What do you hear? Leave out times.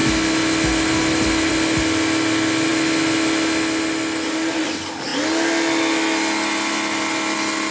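Maxipro MX-301 portable pressure washer's motor and pump running with a steady whine, with the hiss of its water jet.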